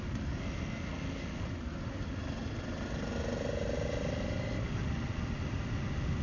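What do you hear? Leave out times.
Honda Transalp 700 V-twin motorcycle engine running while riding, with a dense rush of wind and road noise on the onboard microphone. The engine note swells a few times, as when the rider opens the throttle between bends.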